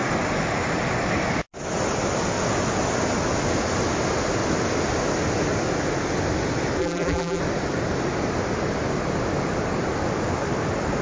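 Steady rush of river water flowing, with a brief gap of silence about one and a half seconds in.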